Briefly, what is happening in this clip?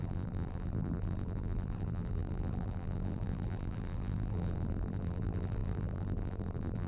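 Loud, steady rushing of wind over an action camera's microphone on a moving motorcycle, with the motorcycle's engine and surrounding road traffic underneath.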